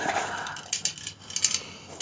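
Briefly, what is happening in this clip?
Cardboard parcel box being handled and turned over by hand, with irregular knocks and scuffs as it shifts against the table and fingers slide over it.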